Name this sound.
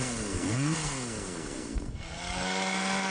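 engine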